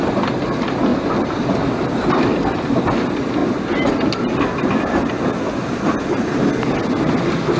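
Footplate noise of a BR Standard Class 9F 2-10-0 steam locomotive under way: a steady rumble and rattle of the running engine and cab, with a cluster of sharp clicks and knocks near the end.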